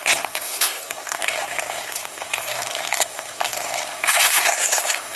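Hands handling and tucking ESC wires into a small racing quadcopter frame: light clicks, rustles and scrapes of wire and frame, with a louder spell of rustling about four seconds in.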